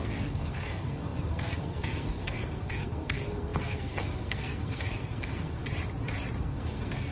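A hand shredder scraping green mango into strips, in quick, uneven strokes about two or three a second.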